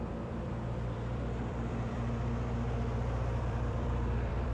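Seed cleaning plant running steadily: an even, low engine-like hum with a machine haze over it, getting a little louder about one and a half seconds in.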